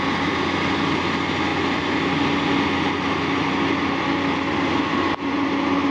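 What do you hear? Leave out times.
Komatsu PC200 hydraulic excavator's diesel engine running steadily under working load, with a constant humming note, as it digs and swings bucketloads of broken rock into a dump truck.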